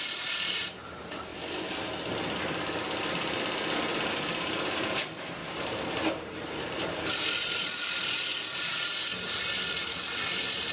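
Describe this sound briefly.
Bench grinder wheel grinding the ends of a bundle of steel wire rods, a loud steady rasping hiss with sparks. It drops off briefly a few times as the bundle is eased off the wheel and pressed back on.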